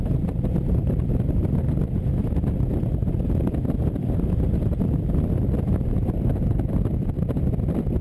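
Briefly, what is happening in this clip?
Indian V-twin motorcycle cruising steadily at highway speed: a constant engine drone under heavy wind rush on the microphone.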